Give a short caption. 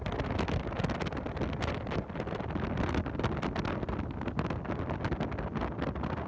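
Wind buffeting hard on the microphone over the steady running of a Ranger boat's outboard motor at speed.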